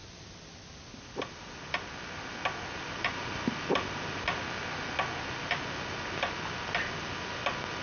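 Grandfather clock ticking, about one and a half ticks a second, starting about a second in after near silence.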